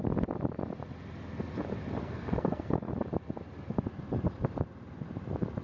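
Wind buffeting the microphone on a moving golf cart, in rough uneven gusts, with the cart running underneath.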